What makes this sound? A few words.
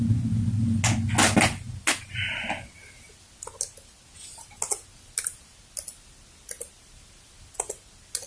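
computer clicks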